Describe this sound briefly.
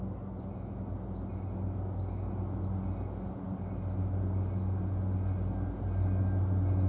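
NJ Transit commuter train approaching, its rumble growing steadily louder.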